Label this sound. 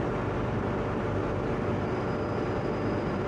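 train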